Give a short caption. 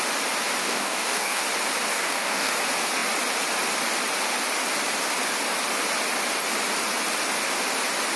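Heavy monsoon rain pouring down in a steady, dense hiss.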